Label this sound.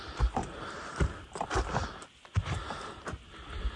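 breathing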